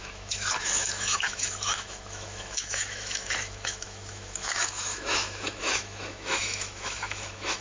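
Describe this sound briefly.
Flaky freezer frost crunching as it is scraped off the icy freezer wall, a run of crisp crackles and scratchy bursts that come and go irregularly. A faint steady low hum sits underneath.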